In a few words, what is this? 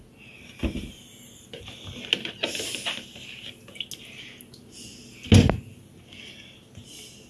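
sponges in cups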